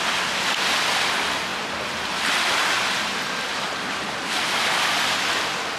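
Small lake waves washing onto the shore, each wash swelling and falling away over about two seconds.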